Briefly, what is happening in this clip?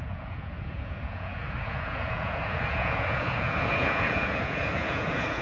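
Airbus A330-900neo airliner on final approach, its Rolls-Royce Trent 7000 turbofans passing low overhead.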